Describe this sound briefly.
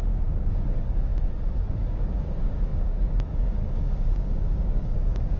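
Car driving on a dirt road, heard from inside the cabin.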